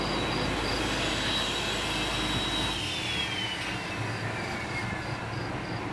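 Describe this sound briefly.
A fishing trawler's engine running steadily under way.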